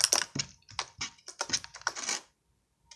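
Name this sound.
slime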